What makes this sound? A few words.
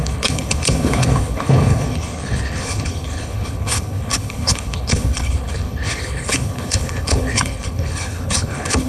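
hoof trimming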